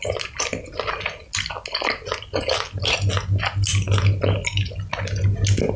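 Close-miked chewing of soft, sugar-coated gummy candy, with a run of irregular wet mouth clicks and smacks.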